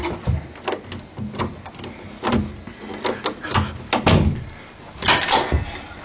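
A door's lock and handle being worked by hand: a run of clicks, rattles and knocks, the loudest a little past the middle and again about a second later.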